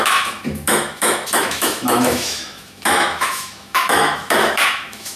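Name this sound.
table tennis ball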